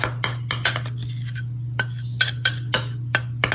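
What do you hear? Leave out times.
Metal spoon clinking and scraping against a small glass bowl as starch is knocked out of it.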